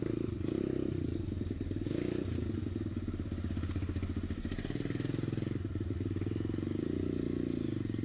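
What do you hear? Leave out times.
Kawasaki KLX110 pit bike's small air-cooled four-stroke single running under way. The engine note rises and falls with the throttle as it rides.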